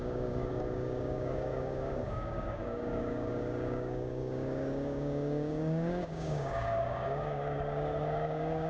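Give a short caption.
Turbocharged four-cylinder engine of a tuned Lancia Delta Integrale 16v at full throttle on track. The revs climb in long pulls through the gears, each upshift a brief break with a sharp crack, and the engine eases lower between the pulls.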